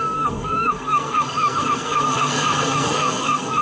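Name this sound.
geese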